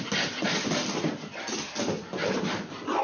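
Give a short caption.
Two small white Maltese-mix dogs play-fighting on a couch after a bath: irregular scuffling and scrabbling on the cushions and blanket.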